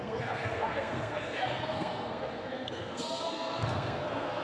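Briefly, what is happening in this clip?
Basketball being dribbled and bounced on a hardwood gym floor, with players' voices, all echoing in a large hall.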